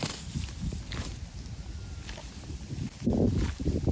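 Komodo dragon shaking and tearing at a goat carcass in dry grass: scuffing and rustling, a sharp knock just after the start and a louder thud a little after three seconds.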